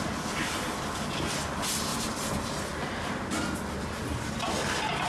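Soft rubbing and handling of a paper towel wiping a countertop, with a few short scuffs, the loudest near the end.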